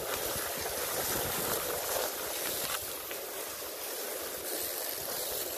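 Lexus LX470 driving away across a snowy field: a distant rush of its V8 engine and tyres that swells over the first two seconds and then slowly fades, with wind buffeting the microphone.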